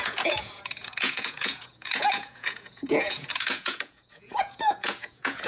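Indistinct, unintelligible speech in bits and pieces, mixed with sharp clicks and crinkles from fingers handling and picking at a small toy package to open it.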